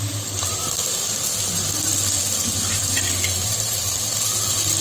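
Sliced onions, green chillies and whole spices frying in ghee and oil in an aluminium pressure cooker, a steady sizzle.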